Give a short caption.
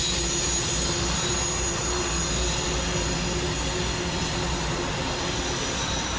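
Norfolk Southern freight train rolling past, its wheels squealing in several steady high tones over a low diesel rumble that slowly fades.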